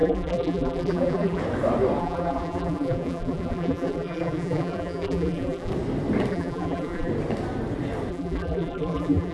Av. Álvaro Ramos - Quarta Parada, São Paulo - SP, Brasil - hall Sesc
captação estéreo com microfones internos